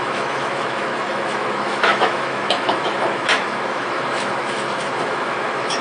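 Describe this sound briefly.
Paper coffee filter being cut with scissors and handled.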